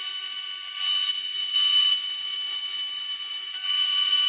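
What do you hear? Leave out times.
End mill on a CNC-converted Bridgeport Series 1 milling machine cutting a magnesium plate.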